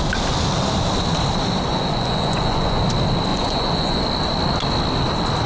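A steady, high-pitched insect trill holding one note, over low outdoor background noise, with a few faint ticks.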